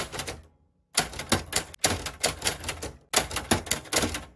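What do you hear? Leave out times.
Hangul typewriter being typed on.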